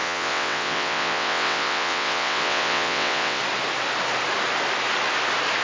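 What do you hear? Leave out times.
Sea surf breaking on the shore.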